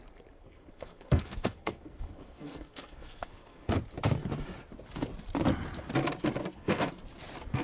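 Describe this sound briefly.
Landing net brought aboard an inflatable boat and handled with a freshly caught lenok in it: a run of irregular knocks, thumps and rustles from the net frame, mesh and boat.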